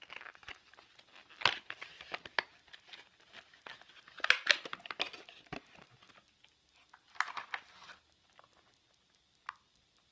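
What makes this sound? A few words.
plastic packaging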